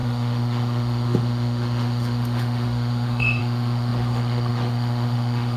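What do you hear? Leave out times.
Magnetic mercury vapor autotransformer ballast humming steadily at mains frequency while it runs two 150 W high-pressure sodium lamps in series.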